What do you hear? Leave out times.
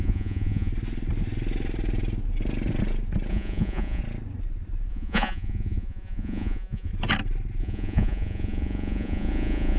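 Dirt bike engine running under way.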